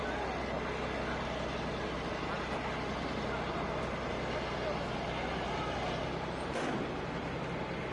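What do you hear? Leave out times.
Truck-mounted crane's engine running steadily as it hoists a wrecked truck cab, with voices talking in the background.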